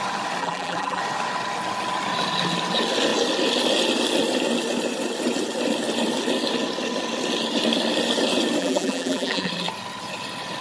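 Thermomix food processor running at speed 5, its blade mixing a runny cake batter in the bowl. A steady motor whine runs over a churning, sloshing noise, and the level drops a little about nine and a half seconds in.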